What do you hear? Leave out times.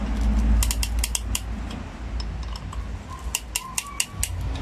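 Irregular sharp metallic clicks and clinks in scattered clusters, from a ratchet-band piston ring compressor and a steel hand tool being worked by hand at an engine block while pistons are fitted.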